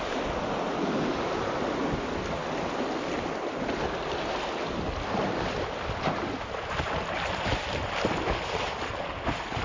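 Fast riffle water rushing and splashing against the bow of a Dagger Katana 10.4 hard-shell kayak as it runs through moving water, with sharper splashes in the second half.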